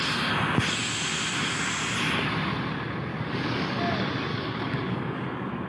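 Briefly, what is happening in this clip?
Buses idling with a steady engine rumble.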